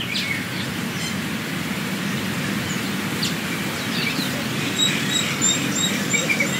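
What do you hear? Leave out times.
Outdoor ambience fading in from silence.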